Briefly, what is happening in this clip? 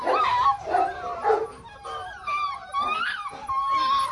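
A litter of six-week-old Belgian Malinois puppies whining and yipping over one another, many high, wavering cries overlapping without a break.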